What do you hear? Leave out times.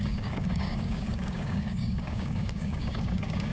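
Wind buffeting the microphone of a camera on a mountain bike riding fast down a dirt singletrack: a steady low rumble, with tyre noise and small scattered rattles and knocks from the bike over the rough trail.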